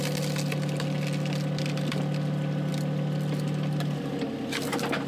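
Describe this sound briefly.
Volvo EC20 mini excavator's diesel engine running steadily, with a hydraulic whine that comes and goes as the boom is worked.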